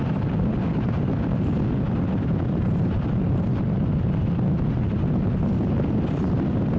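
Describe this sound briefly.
Diesel-hauled passenger train running past at speed, a loud, steady low rumble.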